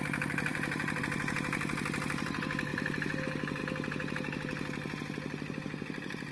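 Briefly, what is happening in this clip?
Single-cylinder diesel engine of a Kubota two-wheel walking tractor running steadily under load as it pulls a tiller through mud.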